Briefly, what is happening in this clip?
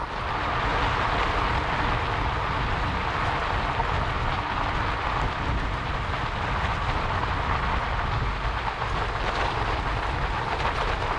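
Steady wind noise buffeting the microphone over the rumble of bicycle tyres rolling on a sandy dirt trail.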